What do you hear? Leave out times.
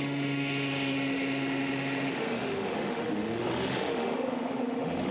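Kamaz Dakar rally truck's diesel engine revving hard while it drifts on wet tarmac, the revs repeatedly rising and dropping.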